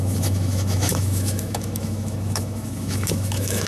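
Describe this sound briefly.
Nylon zip ties being pulled tight around a cigarette-lighter plug and socket, with scattered small clicks and scrapes.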